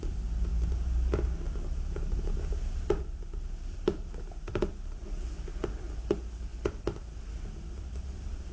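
Fingertips and nails tapping lightly on the hardcover of a comic album: about ten separate taps at an irregular pace, clearest between about two and a half and seven seconds in, over a steady low hum.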